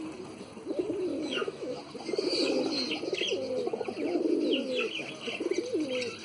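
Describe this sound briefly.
A large flock of domestic pigeons feeding, many birds cooing over one another, with wing flaps.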